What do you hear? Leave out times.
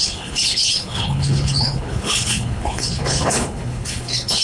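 Utility knife blade cutting and scraping a groove into the rubber outsole of a sneaker, in short irregular strokes. The groove is the channel for the stitching thread, cut before the sole is sewn.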